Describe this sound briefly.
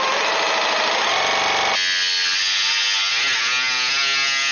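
Bosch EasySaw 12 cordless 12 V multi-purpose saw, fitted with a fine scrolling blade, running and cutting curves in a wooden board.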